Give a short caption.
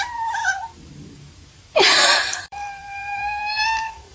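A long-haired Munchkin Napoleon cat chattering.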